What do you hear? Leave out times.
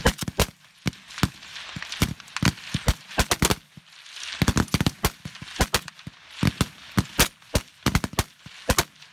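Many M1 Garand rifles firing rapid fire along a firing line: a dense, irregular stream of overlapping gunshots, some loud and close, others fainter and further down the line.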